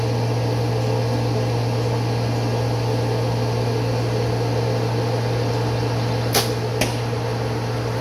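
A bow being shot about six seconds in: a sharp snap of the string on release, then a fainter knock about half a second later as the arrow hits the target. A steady low hum runs underneath.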